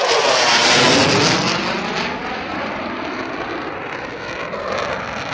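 F-16 Fighting Falcon jet engine noise as the fighter flies past low overhead. It swells quickly just after the start and is loudest about half a second in, then holds as a steady, loud rushing roar with a sweeping, phasing hiss in it.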